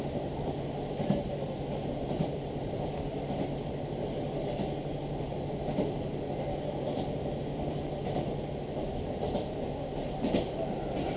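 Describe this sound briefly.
Diesel railcar running along the line, heard from inside: a steady rumble of wheels on rail and engine, with scattered small knocks.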